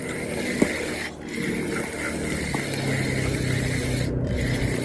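Spinning reel being cranked, its gears giving a steady rubbing whir as line is wound in.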